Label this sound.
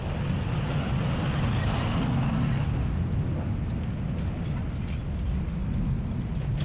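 truck engine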